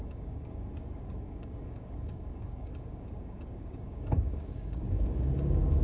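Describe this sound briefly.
Car heard from inside the cabin: quiet idling at a red light.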